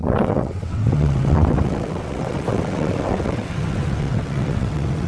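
Dodge Ram pickup's engine running at low throttle as the truck crawls over muddy, uneven ground, with a slight change in engine note in the first couple of seconds before it settles. Wind is buffeting the microphone.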